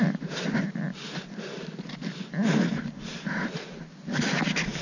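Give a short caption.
A hiker's heavy breathing close to the microphone and regular crunching footsteps in snow.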